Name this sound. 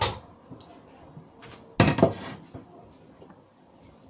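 water tap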